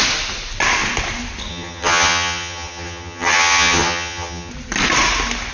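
Badminton rally: rackets striking a shuttlecock about five times, a sharp crack every second or so, each ringing on in a large sports hall. The hit about three and a half seconds in is the loudest.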